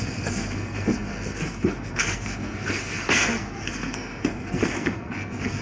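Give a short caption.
Stiff printed cardstock being folded and handled to assemble a bag-shaped box: irregular crackles, rustles and sharp taps of the card, over a low steady hum.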